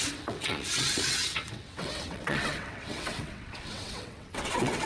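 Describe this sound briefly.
Aluminium screen-frame profiles and a hand tool knocking and scraping on a wooden workbench: several sharp knocks.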